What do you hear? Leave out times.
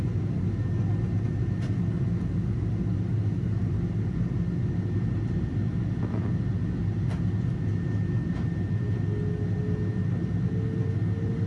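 Steady cabin noise inside a Boeing 777-300 airliner on its descent: the low rumble of the jet engines and the airflow past the fuselage.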